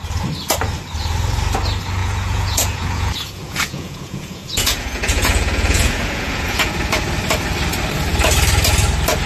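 Sharp knocks of a heavy curved blade chopping raw chicken on a wooden chopping stump, about one or two a second, over the steady low rumble of an engine running.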